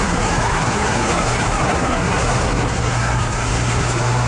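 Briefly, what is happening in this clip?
Steady road noise from inside a moving car: tyre and engine drone with a strong low hum.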